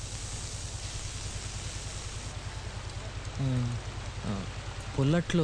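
A riverboat's engine running with a low, even chugging, under a watery hiss that eases off about two and a half seconds in.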